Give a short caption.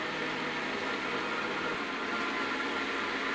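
Small personal blender's motor running steadily, grinding a wet garlic-and-ginger spice paste.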